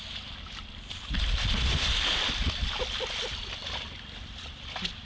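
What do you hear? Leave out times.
Water splashing and sloshing around an inflatable water-walking ball as the person inside crawls across a river, with a steady rush of moving water and a low rumble.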